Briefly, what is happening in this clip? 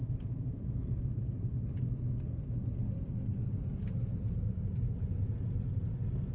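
Steady low rumble of a car driving, with no change in level throughout.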